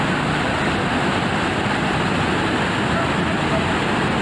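Fast-flowing floodwater rushing in a torrent: a loud, steady, even roar.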